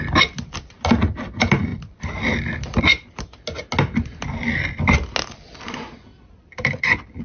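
Lever-type can opener on a Ratnik 6E6 multitool being worked around a steel can's lid: a run of irregular metallic clicks and short scrapes as the blade punches and pries through the tin, pausing about five and a half seconds in, with a few more clicks near the end.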